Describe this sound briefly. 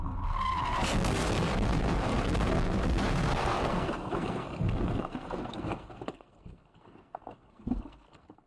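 Car crash heard from inside the car: loud road noise.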